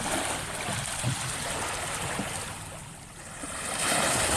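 Small waves washing onto a sandy beach, a steady wash that swells into a louder surge near the end.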